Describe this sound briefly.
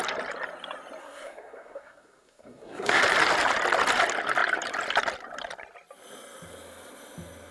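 Scuba diver's exhaled air bubbling out of the regulator.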